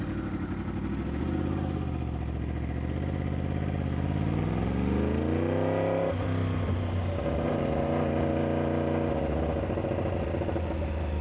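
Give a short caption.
Sport motorcycle engine idling steadily.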